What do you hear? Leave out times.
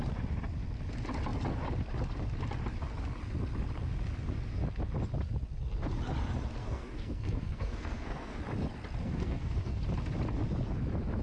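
Wind buffeting the microphone of a camera on a mountain bike riding fast down a dirt trail, over the steady rumble of knobby tyres on dirt, with scattered knocks and rattles from the bike over bumps.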